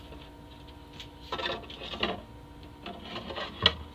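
Thin sheet-steel dust hood being handled and turned over on a wooden workbench: light metallic rattles and scrapes, then a sharp knock near the end as it comes down on the bench.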